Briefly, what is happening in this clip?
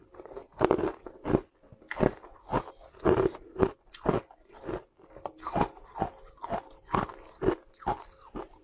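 Close-up chewing and crunching of hard pieces of sweet ice in the mouth: a rapid string of sharp crunches with a few short pauses.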